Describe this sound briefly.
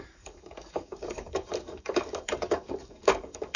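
Irregular small clicks and ticks of a hand screwdriver working loose the screw that holds the lamp unit in an NEC M300X projector: the metal tip catching in the screw head, with hand and tool knocking on the plastic lamp bay.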